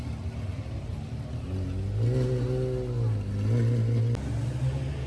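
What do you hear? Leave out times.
A sports car's engine runs with a low, steady note and is revved in short blips.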